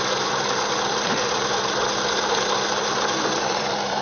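Small motorized egg-decorating spinner running steadily, a constant motor hum as it turns the egg.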